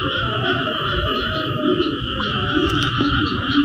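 A faint, steady background chorus of calling animals, high-pitched and unbroken.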